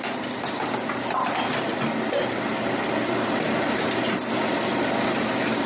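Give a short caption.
A steel gas-cylinder half-shell spinning on a lathe while an abrasive tool grinds its surface: a steady loud grinding noise with scattered rattles and clicks.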